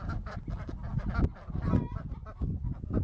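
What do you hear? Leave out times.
A flock of ducks quacking, with hens clucking among them; short calls repeat and overlap throughout.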